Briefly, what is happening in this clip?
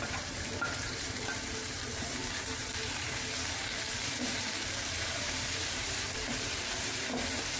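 Corn kernels sizzling steadily in a non-stick frying pan while a spatula stirs them, with occasional sharp knocks of the spatula against the pan.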